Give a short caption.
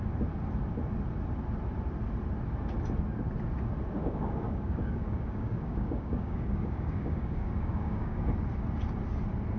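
Tohoku Shinkansen train running at speed, heard from inside the passenger cabin: a steady low running noise of the train in motion.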